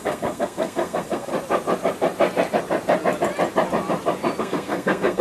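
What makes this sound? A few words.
steam locomotive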